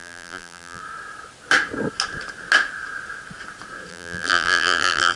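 Sharp pops of paintball fire: three single shots about half a second apart near one and a half seconds in, then a quick burst of about nine shots in just over a second near the end.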